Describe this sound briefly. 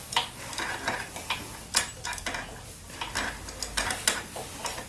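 Ratchet socket wrench clicking in irregular bursts of sharp metallic ticks and clinks as it turns bolts on a scooter's engine.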